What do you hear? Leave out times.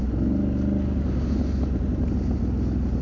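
Can-Am Outlander XMR 1000's V-twin engine running steadily while the ATV is ridden, its note rising and falling a little with the throttle.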